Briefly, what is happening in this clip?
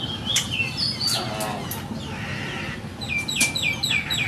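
Small birds chirping in quick runs of repeated high notes, several runs one after another. A few sharp clicks come through as scissors snip the river prawns.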